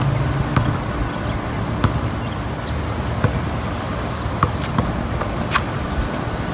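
A basketball bouncing on an outdoor asphalt court, about half a dozen irregular sharp knocks over steady outdoor background noise.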